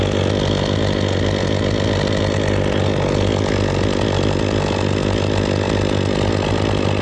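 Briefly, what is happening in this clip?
A small engine running steadily at a constant speed.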